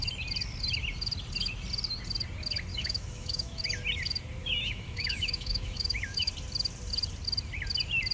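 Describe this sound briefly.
Outdoor nature ambience: an insect trilling in a steady pulsing rhythm, with many short, quick bird chirps over it and a low steady rumble beneath.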